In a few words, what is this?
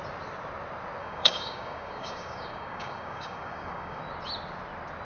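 car door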